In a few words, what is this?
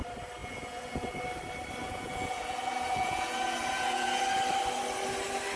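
electric train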